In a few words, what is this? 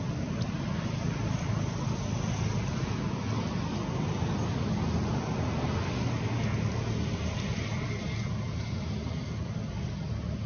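background noise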